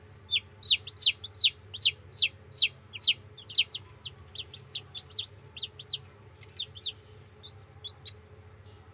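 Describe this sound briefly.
Newly hatched chicken chicks peeping.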